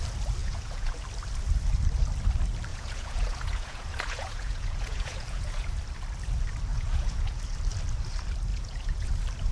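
Water trickling and splashing gently in small scattered ticks, over a steady low rumble.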